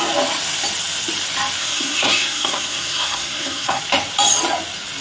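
Sliced onions sizzling in hot oil in a pot while a metal spatula stirs them, with a run of short scrapes and knocks against the pot, the strongest about two seconds in and around four seconds in. The onions are being fried until they brown.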